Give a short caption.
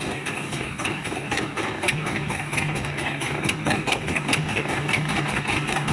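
Small fishing boat's engine running steadily, with a fast, even pulsing beat.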